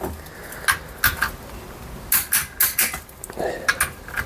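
Ratchet wrench clicking in short irregular runs of sharp clicks as the clutch spring bolts are tightened down.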